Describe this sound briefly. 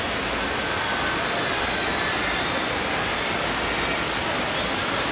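Steady, even rushing noise with no distinct events, at a constant loud level.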